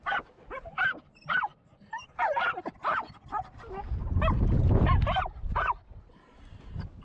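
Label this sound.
dog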